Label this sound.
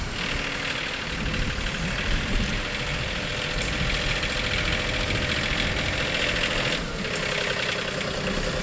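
tractor engine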